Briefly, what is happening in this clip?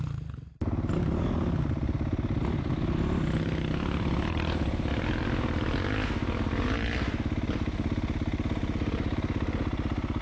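Kawasaki KX450 dirt bikes' four-stroke single-cylinder engines revving up and down as the bikes ride over dirt, with some clatter.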